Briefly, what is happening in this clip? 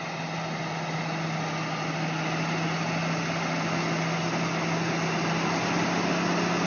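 Caterpillar motor grader's diesel engine running steadily as the machine grades dirt, growing louder as it comes close and easing off a little as it moves away.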